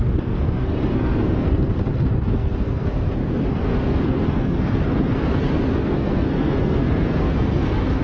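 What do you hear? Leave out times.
Wind noise buffeting the microphone of a motorcycle-mounted camera at road speed, over the steady running of the motorcycle engine held at an even pace.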